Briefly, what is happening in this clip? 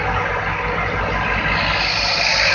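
Fishing boat's engine running steadily underway, a low pulsing drone under the rushing of water and wind.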